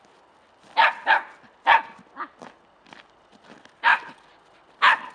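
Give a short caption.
Young Border Terrier barking in play: about a dozen short, sharp barks, often two in quick succession.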